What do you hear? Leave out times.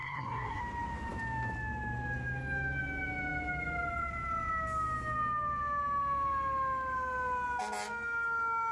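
Fire engine's mechanical siren winding.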